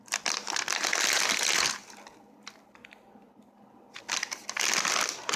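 Plastic mesh-and-film bag of mandarin oranges crinkling as it is handled, in two bouts with a near-silent pause of about two seconds between them.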